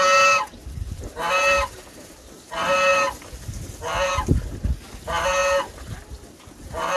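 Domestic goose honking: six steady, even calls about half a second each, roughly one every second and a bit.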